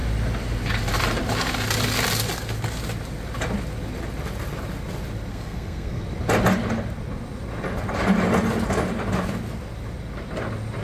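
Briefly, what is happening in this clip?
Excavator demolishing a wood-framed house: timber and debris crack, splinter and crash under the bucket over the steady running of the excavator's engine. Several loud crashes come in separate bursts.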